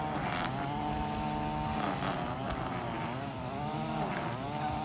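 A motor vehicle engine running steadily, its pitch dipping and rising slightly every second or two, with a few faint clicks.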